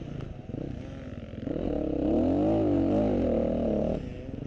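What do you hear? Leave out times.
KTM off-road motorcycle engine revving hard in repeated surges, the pitch rising and falling as the throttle opens and closes, ridden through mud.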